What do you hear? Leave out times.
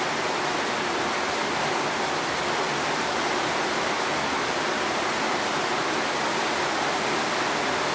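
Rain falling in a steady, even hiss.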